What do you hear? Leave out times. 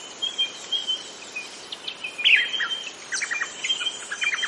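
Wild birds calling: a high, rapidly pulsing chirping that keeps going.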